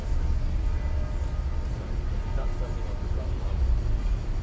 Quartiere VI Tiburtino, Roma, Włochy - In park @ Villa Mercede - binaural
Walk in the park @ Villa Mercede Biblioteca
Roma, Italy, 1 July